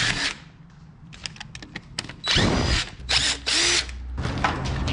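DeWalt cordless driver spinning screws out of a plastic bin-holder panel fixed to a block wall, in short runs: one at the start, then two close together about two and a half to four seconds in.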